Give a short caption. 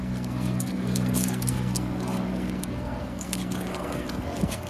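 Light metallic jingling and clicking from a walking German Shepherd's collar tags and leash clip, over a steady low hum.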